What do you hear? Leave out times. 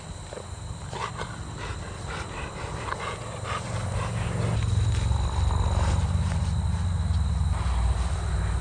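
Golden retriever sniffing and snuffling through tall grass.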